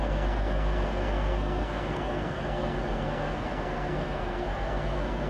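TransPennine Express Class 185 diesel multiple unit moving slowly into a platform, its diesel engine running with a steady low drone.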